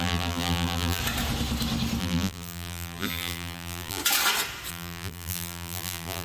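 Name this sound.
hands in soil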